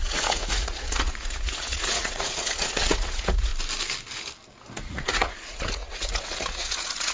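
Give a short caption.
Plastic shrink-wrap crinkling and crumpling as it is torn off a cardboard baseball-card hobby box.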